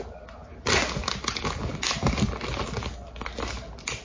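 Packaging crinkling and rustling as it is handled, with two sharper crackles about one and two seconds in.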